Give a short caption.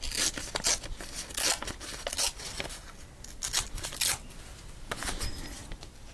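Paper scraps being handled on a cutting mat.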